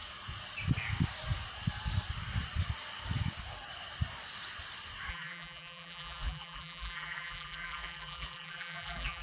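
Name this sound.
crow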